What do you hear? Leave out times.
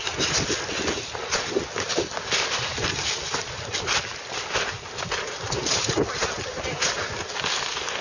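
Footsteps crunching over dry leaves and twigs while hiking through woods, with camera handling noise and many small clicks and snaps.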